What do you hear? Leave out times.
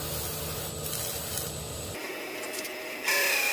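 Wood lathe running while a hollowing tool cuts inside a spinning Kaizuka juniper log, a steady scraping cut over the motor's hum.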